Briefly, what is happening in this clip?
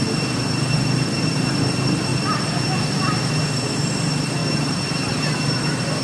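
Steady forest background: a constant high-pitched insect drone over a low rumble.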